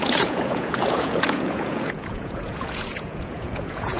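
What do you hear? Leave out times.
Kayak paddle strokes on calm water.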